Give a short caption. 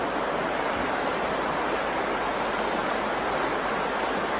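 Steady rushing outdoor noise of river water and wind on the microphone.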